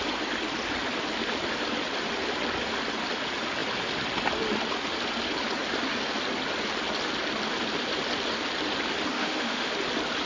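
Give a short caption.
Water pouring from concrete culvert pipes into a shallow canal: a steady rushing, with a few brief splashes from a person wading through the water.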